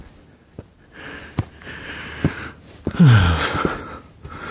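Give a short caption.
A man breathing hard and wheezing from an uphill hike, out of breath, the breaths growing louder and closer together.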